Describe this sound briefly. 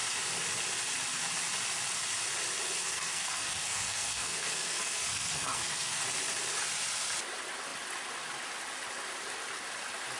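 Steady rushing of flowing water, a stream or waterfall.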